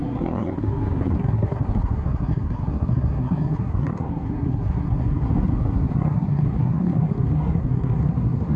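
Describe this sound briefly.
KTM 450 EXC enduro motorcycle's single-cylinder four-stroke engine running off-road, revs rising and falling.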